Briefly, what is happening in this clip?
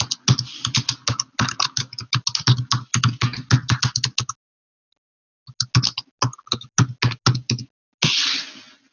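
Typing on a computer keyboard.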